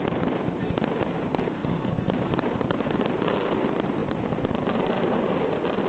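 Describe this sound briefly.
Fireworks going off in a dense, unbroken crackle of rapid small bangs that keeps an even loudness throughout.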